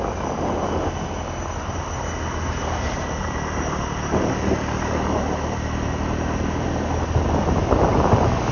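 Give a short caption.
Wind rushing over the microphone of a moving motor scooter, with a vehicle engine running underneath.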